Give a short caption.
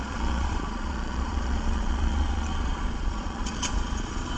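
Small gas engine of a walk-behind airless paint striper running steadily.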